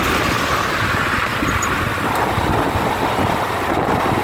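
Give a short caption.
Wind rushing over the microphone of a vehicle moving along a highway, with road and engine noise underneath. There are several brief louder gusts or passing vehicles.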